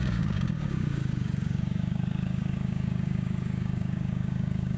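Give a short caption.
Toyota MR2's 2.0-litre twin-cam sixteen-valve four with a large CX Racing 50-trim turbo and an open dump, no exhaust, idling steadily.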